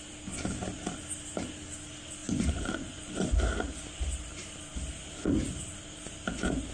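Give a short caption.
A rolling pin rolled over pieces of white school chalk on a board, crushing them with faint, irregular crunches and crackles.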